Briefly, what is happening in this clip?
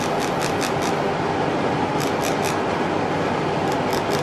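Steady rasping from rubbing along the ridged wire handle of a small enamel sifter, which shakes its mesh so that vitreous enamel powder sprinkles out; many fine clicks from the ridges run through it.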